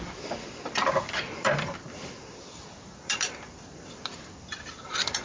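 Light clicks and knocks of small plastic and metal cassette-deck parts being handled as the drive motor is lifted out and moved around. The sharpest knock comes near two seconds in, a quick pair a little past three seconds, and a small run of clicks late on.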